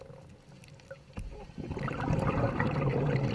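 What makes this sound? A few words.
scuba regulator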